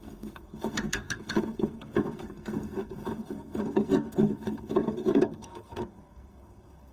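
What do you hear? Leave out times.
A 1/4-inch socket driver turning out the sheet-metal screws that hold a gas furnace's igniter bracket, with irregular metallic clicking and rattling.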